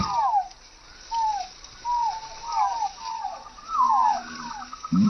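Birds chirping: many short, falling chirps, two or three a second, with a low thump just after the start and another near the end.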